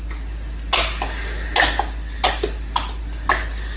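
Plastic squeeze bottle squirting dye stock onto water-soaked yarn: a few short, faint squirts and splats, roughly one a second, with the gross pee-like sound of liquid hitting wet fibre.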